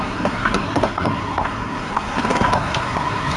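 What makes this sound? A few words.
hazard flasher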